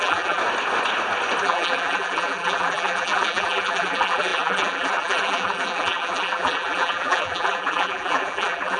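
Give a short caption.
Audience applause: many people clapping together.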